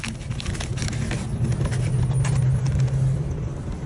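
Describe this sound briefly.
Hands working gravelly soil and handling plant root balls.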